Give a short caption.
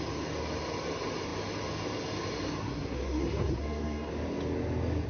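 Handheld hair dryer running steadily with a whine over a rush of air, blowing a puppy's coat dry.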